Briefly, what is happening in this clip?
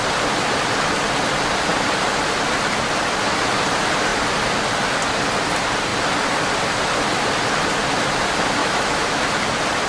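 Steady rainfall, an even hiss that holds unchanged throughout.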